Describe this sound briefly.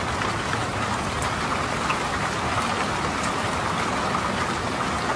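Steady rain falling: an even hiss with scattered ticks of single drops.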